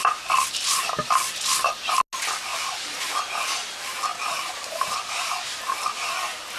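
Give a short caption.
Stone roller crushing and grinding dry and green chillies on a stone grinding slab (shil-nora).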